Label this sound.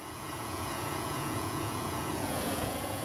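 gas torch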